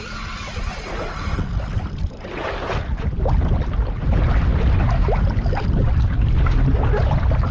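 Wind buffeting the microphone and open-ocean water sloshing and splashing against a kayak hull and its outrigger floats, the low wind rumble growing louder about halfway through.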